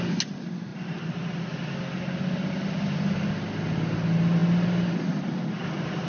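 High-output 5.9-litre Cummins turbo-diesel inline-six heard from inside the cab while the truck drives at about 2,000 rpm: a steady low drone that swells briefly near the middle and then eases. A single sharp click comes about half a second in.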